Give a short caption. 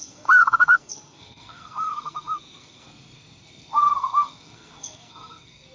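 Zebra doves cooing: a string of short, soft phrases broken by loud runs of rapid staccato coos, the longest a run of about fifteen notes.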